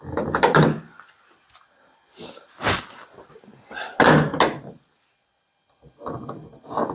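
Irregular knocks, bumps and scrapes of gloved hands and a straight edge being handled against a van's sheet-metal door and panels, in four short clusters, the loudest about four seconds in.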